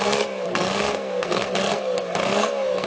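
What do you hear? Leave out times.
1989 Mercury 90 hp two-stroke outboard motor running steadily on a test tank.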